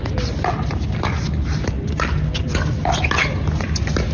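Pickleball paddles hitting the hard plastic ball in a rally: five sharp pops about a second apart, with a few fainter taps in between.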